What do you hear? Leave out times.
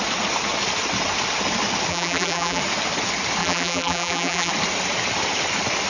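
Waterfall pouring off a rock face into a lake: a steady rush of falling and splashing water.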